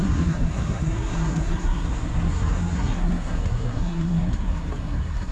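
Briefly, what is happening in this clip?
A pickup truck towing a travel trailer drives slowly past.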